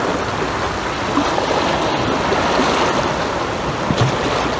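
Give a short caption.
Small waves washing against a rocky shoreline.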